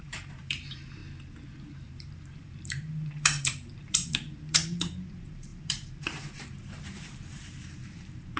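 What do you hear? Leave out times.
A person chewing and biting spicy seafood close to the microphone.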